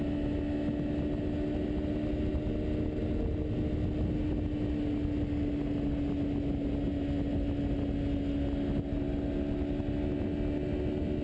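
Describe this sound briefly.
2003 Kawasaki Ninja 250's parallel-twin engine running at a steady freeway cruise, its note holding a near-constant pitch that sags and rises a little, under a heavy low rush of wind noise.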